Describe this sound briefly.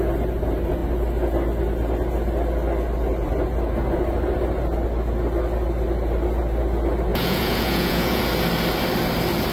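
Radial engines and propellers of a 1929 Ford Tri-Motor droning steadily in cruise flight, heard from inside the cabin.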